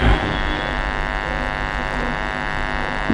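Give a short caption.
Steady electrical buzz, a mains-type hum with many overtones, holding level throughout, with a few faint clicks.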